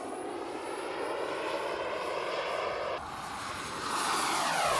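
AMT Pegasus jet turbine of a large model MiG-21 in flight: a rushing roar with a thin high turbine whine. About three seconds in the sound drops suddenly, then grows louder over the last second or so as the whine rises in pitch with the jet coming closer.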